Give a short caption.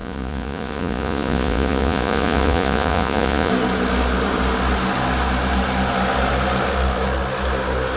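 EHang 184 passenger drone's electric rotors spinning up for takeoff.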